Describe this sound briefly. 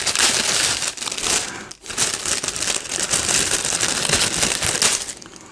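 Clear plastic protective sleeve crinkling as it is pulled off a speaker's front grille.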